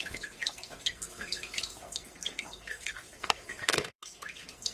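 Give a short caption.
Meltwater dripping from lake ice into shallow water: a continuous stream of many small overlapping drips.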